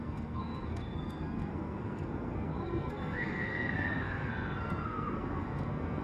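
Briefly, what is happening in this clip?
JR West 221 series electric train standing at a platform before departure, with a steady low hum.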